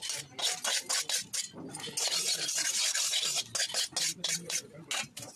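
Flat metal spatula scraping and stirring soya chunks in a metal kadai (wok), in quick rasping strokes several a second, with a longer unbroken scrape about two seconds in.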